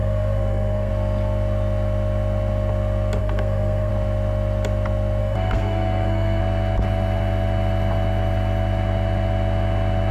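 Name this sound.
electrical hum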